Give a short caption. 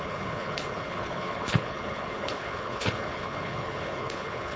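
Stick-welding arc from a 2 mm electrode on a small Multipro inverter welder. It starts with sparse sharp clicks and crackles over a faint steady hum.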